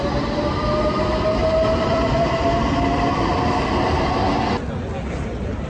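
Electric subway train's traction motors whining and rising steadily in pitch as the train accelerates out of the station, over the rumble of the cars. The sound cuts off suddenly near the end, leaving quieter outdoor ambience.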